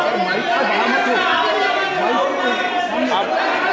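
Many voices talking over one another at once: overlapping chatter of members in a parliamentary chamber, with no single speaker standing out.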